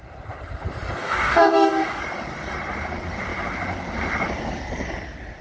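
Irish Rail 22000 class diesel multiple-unit train sounding a short horn blast about one and a half seconds in, a warning as it comes up to the level crossing. It then passes at speed with a steady rush and rumble of wheels on the rails, which dies away near the end.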